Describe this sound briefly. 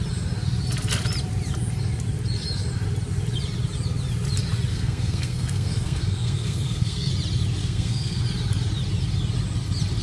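Outdoor ambience.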